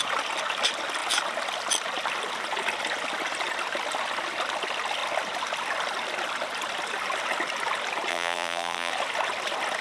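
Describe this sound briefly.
A shallow mountain stream babbling and trickling over stones.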